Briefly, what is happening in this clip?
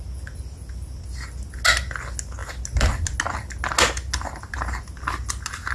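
Hands unscrewing the threaded aluminium body of a C8 flashlight.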